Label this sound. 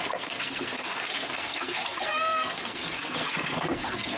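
rooster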